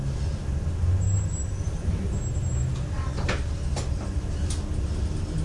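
Scania city bus's diesel engine running with a steady low rumble, heard from inside the passenger cabin as the bus moves slowly in traffic. A few short sharp clicks come in about three to four seconds in.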